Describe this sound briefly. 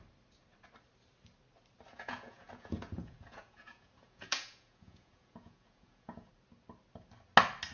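Screwdriver backing small steel screws out of an aluminium module cover.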